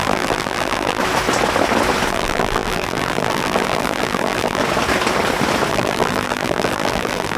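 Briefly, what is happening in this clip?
Very heavy rain coming down: a dense, steady hiss of countless drops.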